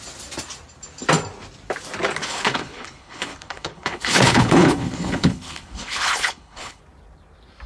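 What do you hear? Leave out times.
Scattered knocks, clunks and rustling as a heap of plastic, wooden and metal clutter is handled and shifted.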